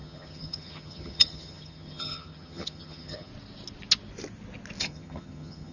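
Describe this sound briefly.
Children eating.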